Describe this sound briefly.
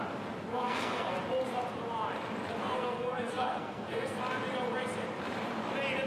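Indistinct voices over racetrack crowd noise, with flat-track racing motorcycles running.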